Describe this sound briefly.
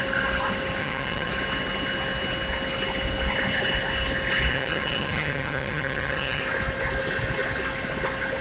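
450 kW, one-tonne induction melting furnace running while it pours molten copper: a steady high hum from the coil and power supply over a continuous rumbling machinery noise.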